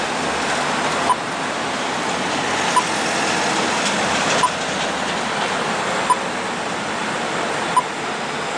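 Steady tram and street-traffic noise, with five short high beeps evenly spaced about every second and a half.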